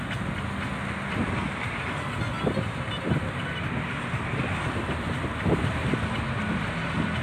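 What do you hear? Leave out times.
Road noise inside a moving car: a steady rumble of tyres and engine, with a few short low thumps.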